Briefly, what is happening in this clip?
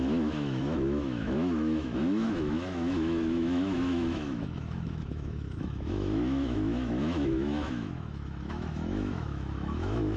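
Off-road dirt bike engine heard from onboard the bike, revving up and down as it is ridden hard through a race course. The throttle is chopped several times and the engine comes back on the gas each time.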